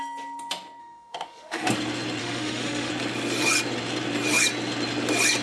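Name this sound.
lathe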